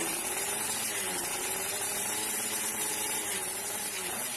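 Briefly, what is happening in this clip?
Two-stroke underbone motorcycle engine, a road-race-tuned Yamaha F1ZR, revving hard. Its pitch swoops up and down again and again.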